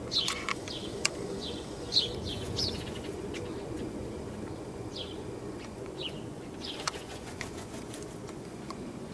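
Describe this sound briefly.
Small songbirds chirping.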